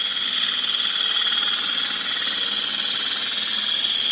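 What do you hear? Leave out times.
Drill spinning a diamond hole saw that grinds through thin, water-wetted aquarium glass.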